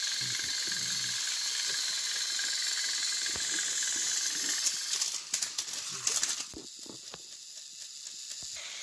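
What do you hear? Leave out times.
Motorized toy train engines running against each other on plastic track.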